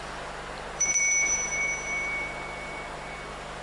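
Altar bell struck once, about a second in, with a quick double strike. Its clear high ring fades out over about two seconds.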